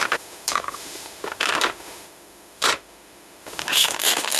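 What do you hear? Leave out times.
Stiff bristle brush scrubbing model-car parts in foamy cleaner. A few short strokes come first.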